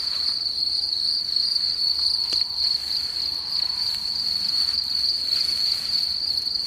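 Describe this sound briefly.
Crickets trilling in one steady, unbroken high-pitched trill, with faint rustles of bare feet in the grass.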